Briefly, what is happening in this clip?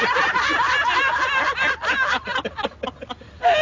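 Two women and a man laughing hard together in continuous, overlapping fits of giggling, breaking into choppier bursts.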